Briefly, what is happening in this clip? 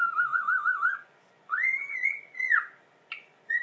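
Cockatiel whistling a long tune of clear notes that rise and fall in arches, one after another.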